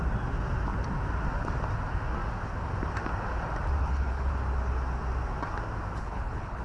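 A steady low outdoor rumble with a few faint, sharp tennis-ball knocks; the clearest, about three-quarters of the way through, is a racket striking the ball on a serve.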